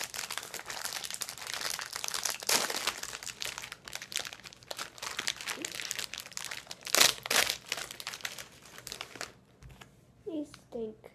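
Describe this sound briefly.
Plastic wrapper of a sleeve of sesame water crackers crinkling and crackling as it is worked open and pulled out of its cardboard box, with a few louder crackles.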